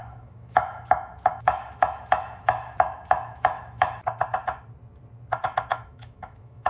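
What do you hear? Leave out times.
Chef's knife slicing mushrooms on a thick wooden cutting board.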